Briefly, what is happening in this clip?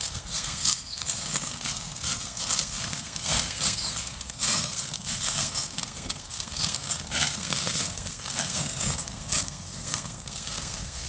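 Lamb seekh kebabs sizzling on a charcoal barbecue, with fat dripping onto the hot coals and crackling in many irregular pops, over a steady low rumble.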